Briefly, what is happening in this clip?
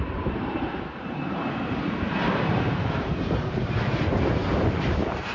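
Boeing 737-800 jet airliner's twin CFM56-7B turbofans at climb-out power, passing overhead.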